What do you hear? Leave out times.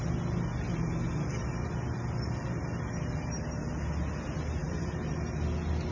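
Steady low background rumble with a faint steady hum running through it.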